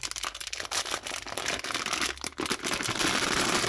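Plastic-film sweet bag crinkling and crackling as hands pull and twist its sealed top to open it. The crinkling grows louder and denser near the end.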